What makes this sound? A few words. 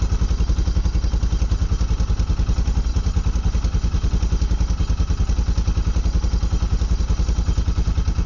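UTV engine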